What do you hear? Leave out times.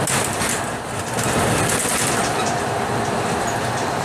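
Scania K310UB diesel bus heard from inside the cabin while cruising on an open road: steady engine and road noise. Brief louder swells rise over it a few times.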